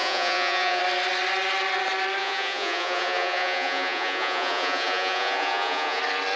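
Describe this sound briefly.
A pack of 1000cc superbike racing motorcycles at full race pace through a corner, several engine notes overlapping and rising and falling in pitch as the bikes brake and accelerate.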